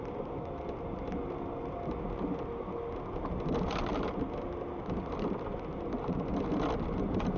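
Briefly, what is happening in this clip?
Steady road and engine rumble inside a moving car's cabin.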